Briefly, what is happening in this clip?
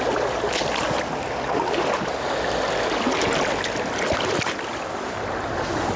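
Shallow, fast-running river rushing over rocks close to the microphone: a steady rush with frequent small splashes and clicks.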